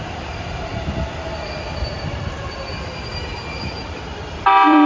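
E217-series electric train standing at the platform with a steady low hum, then its horn sounds suddenly and loudly near the end, one held pitched blast, as the departure warning.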